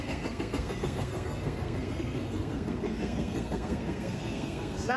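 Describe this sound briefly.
Double-stack container cars of a CSX intermodal freight train rolling steadily past at close range: a continuous rumble of wheels on the rails. The train is running slower than usual.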